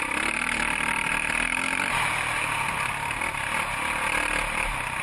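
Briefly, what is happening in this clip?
KTM RFS 540 EXC dirt bike's single-cylinder four-stroke engine running while riding, rising and falling with the throttle, with several louder surges.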